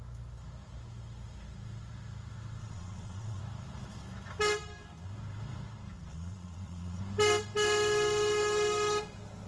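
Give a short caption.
The International Loadstar 1700 ex-fire truck's engine runs steadily as it drives a rough dirt trail, with road noise.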